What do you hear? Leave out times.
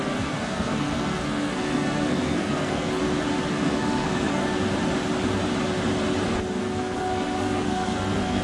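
Burgess Falls, a tall cascade waterfall, roaring: a steady rush of falling water.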